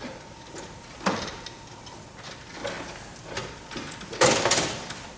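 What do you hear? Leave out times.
A run of irregular clicks and knocks.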